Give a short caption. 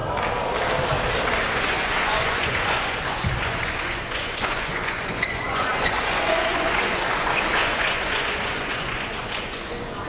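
Arena audience applauding.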